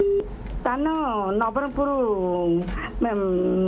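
A caller's voice over a telephone line, thin and cut off at the top, speaking in two long drawn-out phrases with gliding pitch. A short steady beep sounds at the very start.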